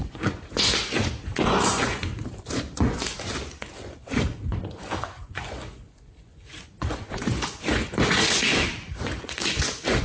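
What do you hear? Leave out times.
Thick slime with clay mixed in, stretched, folded and pressed flat by hand, giving wet clicks, pops and crackles.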